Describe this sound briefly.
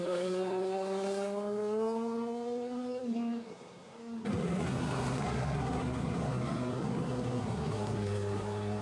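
Sport motorcycles, the first a Yamaha YZF-R3, passing through a tight hairpin one after another. Each engine's pitch rises and falls as the rider backs off, downshifts and accelerates out of the turn. The sound changes abruptly a few times as one pass gives way to the next.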